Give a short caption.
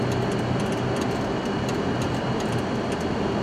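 Steady cockpit noise of a Boeing 737-200 on short final: the even rush of airflow and its Pratt & Whitney JT8D engines, with a steady high whine and many faint ticks over it.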